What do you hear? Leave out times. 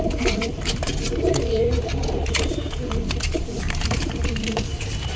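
Punjabi pigeons cooing in a loft box: continuous low, warbling coos with scattered sharp clicks.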